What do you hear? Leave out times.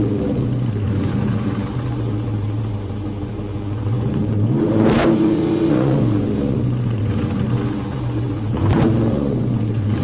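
2021 Dodge Charger R/T's 5.7-litre HEMI V8 heard at the exhaust tip.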